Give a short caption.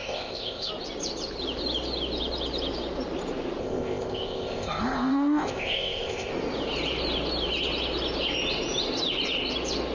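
Farmyard ambience.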